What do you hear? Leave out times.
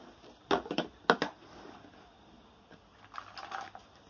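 Hard plastic toy kitchen pieces clicking and knocking as they are handled and fitted together.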